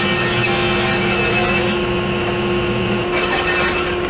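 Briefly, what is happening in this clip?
Table saw running with a steady motor hum and about five bursts of cutting noise as a mahogany plank is ripped into strips.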